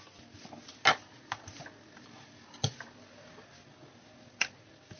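Parotta dough being handled and spread thin by hand on an oiled stone surface: faint rubbing with a handful of light taps and clicks, the sharpest about a second in, just before three seconds and near the end.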